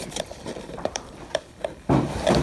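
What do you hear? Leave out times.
Plastic lure packaging crinkling and rustling as a soft-plastic bait bag is pulled out and handled, with a few sharp crackles and clicks of the stiff plastic.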